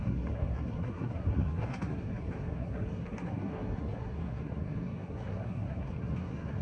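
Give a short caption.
Outdoor ambience on a busy pedestrian plaza: a steady low rumble with indistinct voices of passers-by.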